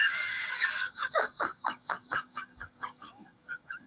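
A woman laughing: one long, breathy laugh, then short quick pulses of laughter, about four a second, that die away after about two and a half seconds.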